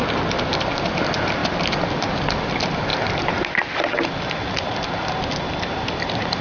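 Common brushtail possum eating banana, with small wet smacking clicks of chewing throughout, and a cluster of louder clicks and knocks about three and a half seconds in as it moves its clawed feet on the windowsill.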